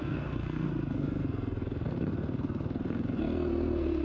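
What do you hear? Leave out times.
Dirt bike engine running under throttle, heard from on the bike, its pitch rising and falling as the rider accelerates and eases off.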